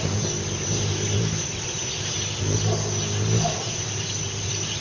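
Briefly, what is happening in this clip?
Insects trilling steadily in one high, unbroken tone.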